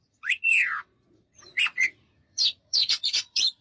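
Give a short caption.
Oriental magpie-robin singing.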